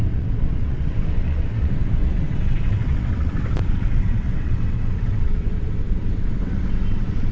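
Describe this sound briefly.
Steady low rumble of a Suzuki Ignis's engine and tyres, heard from inside the car's cabin while driving.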